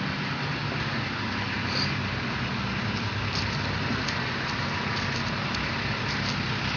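A steady machine drone: a low hum under an even hiss, without change, with faint short high ticks over it from about two and a half seconds in.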